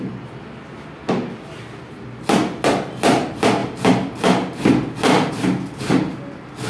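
Kitchen knife chopping through a head of cabbage onto a cutting board: a quick run of chops, about three a second, with a few slower single chops before and after.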